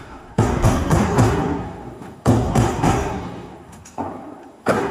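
A series of hammer blows: two quick runs of three strikes, then a lighter one and a sharp one near the end, each ringing out briefly.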